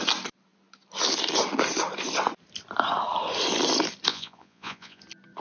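A crunchy bite at the start, then long slurps of naengmyeon noodles with chewing in between.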